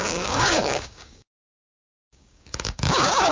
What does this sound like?
Sound effects > Objects / House appliances
Opening & closing zipper on a bag
Opening and closing the zipper on a small bag. Made by R&B Sound Bites if you ever feel like crediting me ever for any of my sounds you use. Good to use for Indie game making or movie making. This will help me know what you like and what to work on. Get Creative!
closing, zipper, open, close, bag, opening